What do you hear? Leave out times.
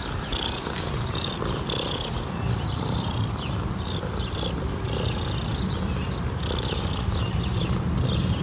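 Ginger tabby cat purring steadily as it is stroked, a low continuous rumble.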